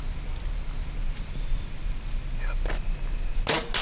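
A bow shot at close range: one sharp crack of the bow firing about three and a half seconds in, followed a moment later by a second, fainter snap. A steady high insect drone runs underneath.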